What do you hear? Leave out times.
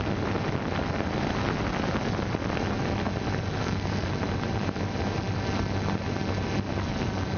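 DJI Phantom 2 quadcopter's motors and propellers humming steadily, picked up by its onboard GoPro, with wind rushing over the microphone.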